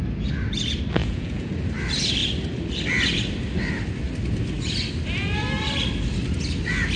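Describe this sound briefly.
Livestock bleating several times, each call arching in pitch, with birds chirping between the calls, over a steady low rushing noise.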